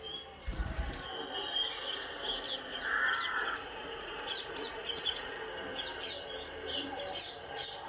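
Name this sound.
parakeet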